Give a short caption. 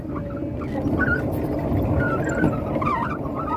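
Alpine coaster sled running down its track with a steady rumble, and scattered short high squeaks or chirps over it.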